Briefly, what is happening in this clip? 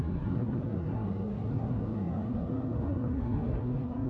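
Bass boat running at high speed on its Mercury 250 Pro XS outboard, with steady engine drone, wind and rushing water.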